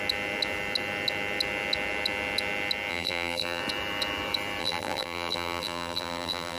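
Bacharach H-10 Pro heated-diode refrigerant leak detector ticking evenly at about three ticks a second, over a steady hum. This slow, unchanging rhythm is what the detector keeps when it senses no refrigerant. There are a couple of knocks about five seconds in.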